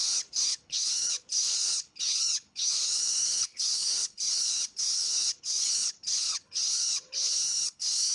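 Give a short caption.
Young long-tailed shrike (cendet) giving its begging 'loloan' call.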